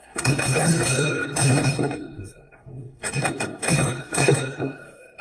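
Tram bell rung in two bursts of rapid clangs about a second apart, its ringing tone hanging on after each burst. It is the bell just fixed, now sounding.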